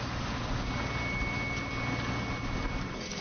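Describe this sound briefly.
A car driving, a steady low rumble of engine and road noise.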